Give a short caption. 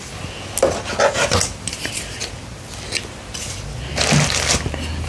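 Scissors snipping, faint.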